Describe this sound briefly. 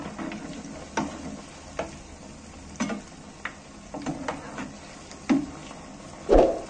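Potato-and-pea patties deep-frying in hot oil with a steady faint sizzle.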